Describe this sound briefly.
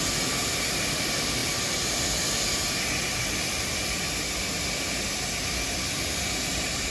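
Antonov An-124-100's four Progress D-18T turbofan engines running at taxi power as the freighter taxis: a steady jet rush with a faint high whine over it.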